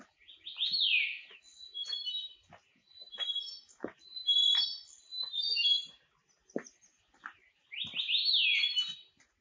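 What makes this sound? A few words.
songbird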